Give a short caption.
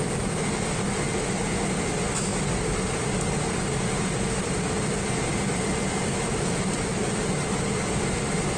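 Steady mechanical hum with hiss, even throughout.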